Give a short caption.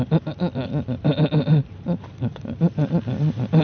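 A man's voice talking or calling in quick, short bursts.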